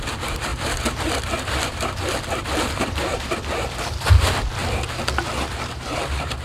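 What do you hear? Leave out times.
Bow saw cutting through a dead log in steady back-and-forth rasping strokes.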